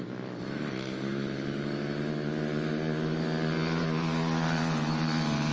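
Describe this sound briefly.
Pit bike engines, one a Kawasaki KLX110, running under throttle as the bikes approach, growing steadily from faint to loud.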